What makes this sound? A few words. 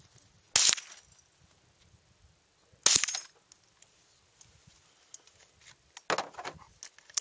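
rifle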